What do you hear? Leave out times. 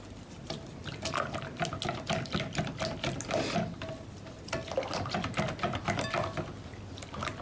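Balloon whisk beating a thin yogurt-and-water mixture in a glass bowl.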